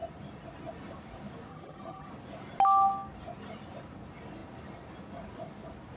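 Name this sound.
ding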